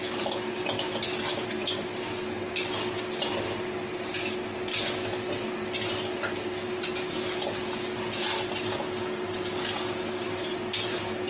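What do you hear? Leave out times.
Metal spatula scraping and clinking against a stainless steel wok as blanched pork trotters are stirred and dry-fried, with a steady sizzle of their moisture cooking off.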